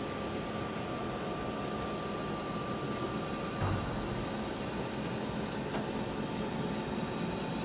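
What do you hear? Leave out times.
Hurco VM1 CNC vertical machining centre running with its table traversing.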